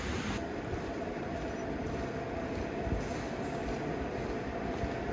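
Storm rain and wind, cut off sharply less than half a second in, followed by a steady low rumbling hum with a faint held tone.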